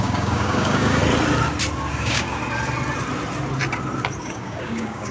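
Low, steady rumble of passing road traffic that eases after about two seconds, with a few faint clicks later on.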